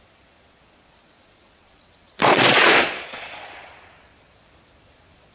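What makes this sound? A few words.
pistol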